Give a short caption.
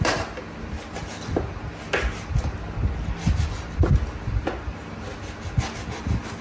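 A knife sawing and slicing through the thick rind and pith of a large grapefruit (pomelo), a scraping, rubbing sound broken by scattered sharp clicks and knocks.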